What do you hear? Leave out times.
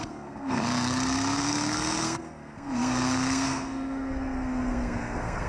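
2019 Chevrolet Corvette ZR1's supercharged 6.2-litre V8 pulling hard through the gears.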